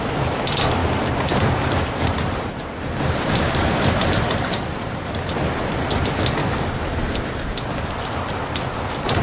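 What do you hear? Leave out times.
Rain drops dripping on a porch: many sharp, irregular taps of single drops over a steady rain hiss, layered from several recorded drop samples and spread around the stereo field.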